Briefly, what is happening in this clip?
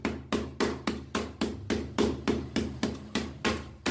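A rolling pin beating a slab of hot jaggery and sesame through a plastic sheet on a wooden chopping board.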